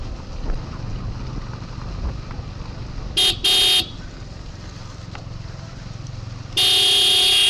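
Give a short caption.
Horn honking from a motorcycle on the move: two quick toots.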